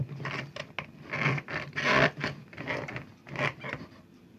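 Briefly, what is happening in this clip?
Fresh yellow peppers being packed by hand into a large plastic jar for pickling. The peppers rustle and scrape against each other and the jar's plastic walls in irregular bursts of clicks and crackles.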